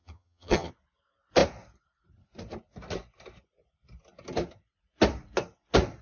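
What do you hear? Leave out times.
Computer hardware being handled and fitted together by hand: over a dozen sharp clicks and knocks at irregular intervals, a few of them clearly louder than the rest.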